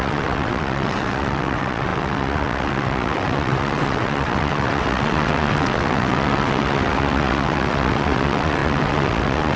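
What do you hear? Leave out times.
Steady roar of surf and city traffic heard from a high balcony, even and unbroken.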